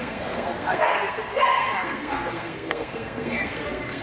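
A dog barking in short bursts over the chatter of people.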